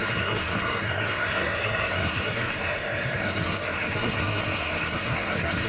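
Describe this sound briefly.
Electric hand mixer running steadily, its two beaters whipping a chocolate mousse mixture in a glass bowl until it doubles in volume. The motor gives an even whine that holds the same pitch.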